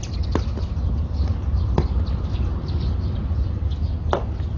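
Boundary wire being pressed into the grooves under a robot mower charging station's plastic baseplate, giving three sharp clicks spread over the few seconds, the second and third the loudest, over a steady low rumble.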